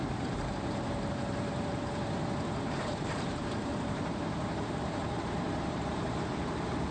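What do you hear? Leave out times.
Semi truck cruising at steady highway speed, heard from inside the cab: a constant engine drone with road and wind noise and faint whines that drift slowly in pitch.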